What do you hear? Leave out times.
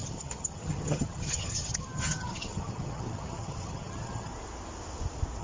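Wind rumbling on the microphone, with scattered crackles, rustles and a few light knocks as cut sections of tree trunk are handled. A few faint, short bird chirps come through.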